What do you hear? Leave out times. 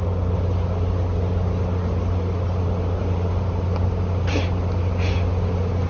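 Steady low buzzing hum of a large honeybee swarm.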